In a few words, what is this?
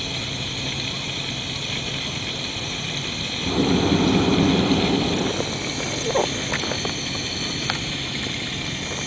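balloon burner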